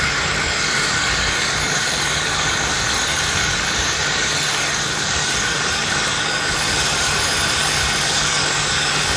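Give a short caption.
Radio-controlled scale model Alouette II helicopter hovering low, its engine giving a steady high whine over the noise of its spinning rotors.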